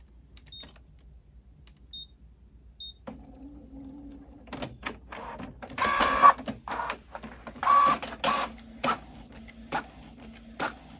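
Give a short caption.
Canon PIXMA MG6220 inkjet printer printing a nozzle check page. A few short beeps come first.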